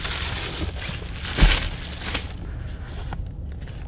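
Clear plastic shrink wrap being torn and crumpled off a laptop box. The crackling is loudest at a sharp rip about one and a half seconds in, then dies down to faint rustling after about two and a half seconds.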